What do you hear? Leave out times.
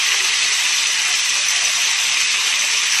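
Sliced onion, carrot, red bell pepper and pineapple tidbits sizzling in oil in a non-stick frying pan, a steady hiss.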